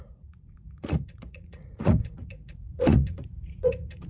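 Car door lock actuators thunking about four times, roughly a second apart, as the lock buttons on a smart key card are pressed, with small clicks between the thunks.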